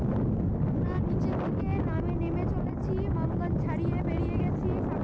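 Wind rushing and buffeting on the microphone of a moving motorcycle, with road and engine noise underneath, steady and loud throughout. A wavering voice with no clear words sounds over it.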